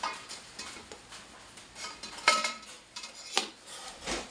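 Ceiling fan parts (LED light panel and motor housing) being handled and set down: a few light knocks and clicks, the loudest about halfway through with a brief ring.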